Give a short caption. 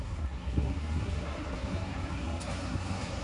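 A Hyundai 220LC-9S excavator's diesel engine and hydraulics running under load while it digs and loads sand.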